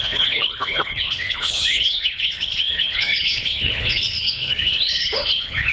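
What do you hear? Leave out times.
White-rumped shamas (murai batu) singing in competition: a continuous, rapid stream of varied whistles, trills and chattering phrases, several caged birds overlapping, over a low background murmur.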